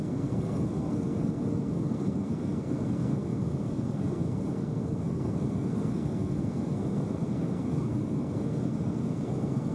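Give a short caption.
Steady cabin roar inside a Boeing 757-200 in flight: engine and airflow noise heard from a window seat over the wing.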